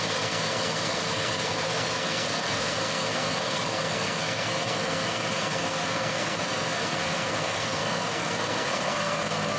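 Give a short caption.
Seed tender on a Mack R-series truck running steadily while its conveyor augers soybean seed into a Horsch SW600 commodity cart.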